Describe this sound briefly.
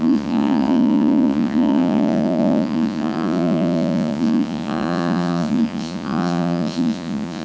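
Male koala bellowing: a loud, low-pitched, rasping call kept up without a break as he breathes in and out. It is made by an extra pair of vocal folds outside the larynx. It calls to females and warns rival males of his presence, and the lower the call, the bigger the male.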